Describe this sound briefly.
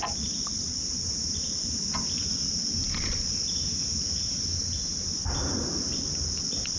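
A steady, high-pitched chorus of insects, with a few faint knocks and rustles of handling over it.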